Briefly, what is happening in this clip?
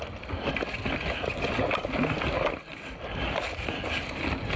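Mountain bike rolling fast over a rocky dirt trail: a steady rumble of tyres and rattling bike, broken by frequent irregular sharp clacks as it hits rocks and bumps.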